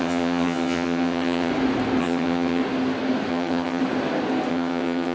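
Steady mechanical hum with one constant low tone over a broad hiss, unchanging throughout.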